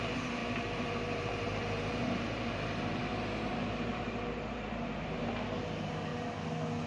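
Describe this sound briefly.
Sumitomo SH210 hydraulic excavator's diesel engine running steadily under load as the machine digs and swings soil.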